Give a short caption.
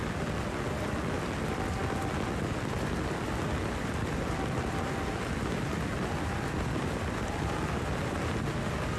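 Heavy rain falling steadily on paved ground: an even, dense hiss of drops splashing.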